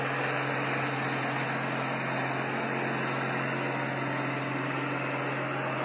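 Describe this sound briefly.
Diesel engine of an asphalt paver running steadily under load as it lays asphalt, growing somewhat louder as the machine passes close by.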